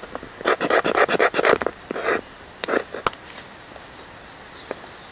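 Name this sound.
insects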